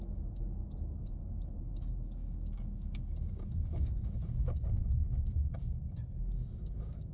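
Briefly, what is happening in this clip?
Steady low rumble inside a car's cabin, with faint small clicks of someone chewing food.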